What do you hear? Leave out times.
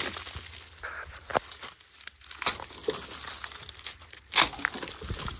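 Irregular crunching, crackling and scraping as dry debris and rotten, splintered boards around an old metal door are pushed and shifted by hand.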